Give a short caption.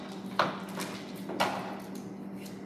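Plastic play-dough tools and toy pieces knocking and clattering on a table.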